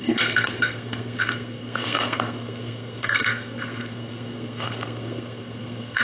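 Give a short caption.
Dried cranberries being handled into a small plastic cup from a plastic bag: scattered light clicks and crinkly rustles over a steady low hum.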